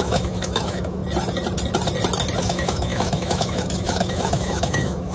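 Wire whisk stirring and scraping around a stainless steel bowl of dry flour mix, giving a continuous rapid run of small metallic scratches and clinks.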